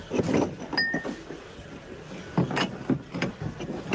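Ceramic mugs and glass ornaments knocking and clinking together as a gloved hand sorts through them in a plastic bin, with one short ringing clink about a second in.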